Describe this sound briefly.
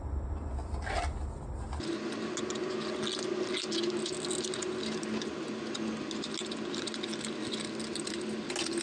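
A cardboard blind box being opened and a clear plastic bag of small plastic figure parts crinkling and rustling as it is opened, with scattered sharp clicks and taps.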